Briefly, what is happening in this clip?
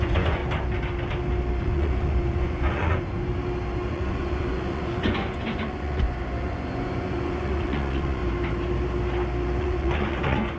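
Cat 314E excavator's diesel engine running steadily with a constant whine.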